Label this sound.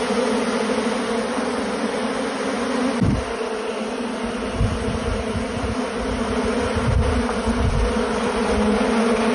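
honeybees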